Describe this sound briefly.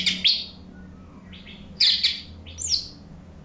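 Orange-headed thrush (anis merah) singing loudly.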